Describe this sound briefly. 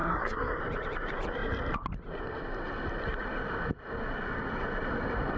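Fast-flowing water churning and splashing in a wild-river water slide channel, loud and close to the microphone, with a sound that changes abruptly several times.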